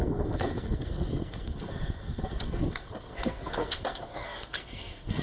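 Irregular knocks and scuffs from a handheld phone being carried by someone moving on foot, with wind rumbling on the microphone that eases off about half a second in.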